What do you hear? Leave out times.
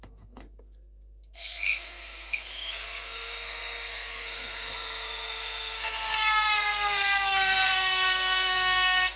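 Handheld rotary tool with a metal cutting disc.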